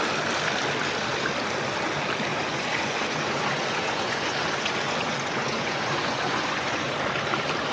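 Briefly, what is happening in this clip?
Shallow stream flowing over smooth bedrock around wading feet: a steady rush of running water, with a few brief ticks now and then.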